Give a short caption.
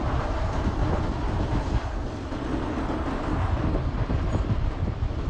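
Steady wind rumble on the microphone of a moving bicycle, mixed with the hiss of the tyres rolling on wet asphalt.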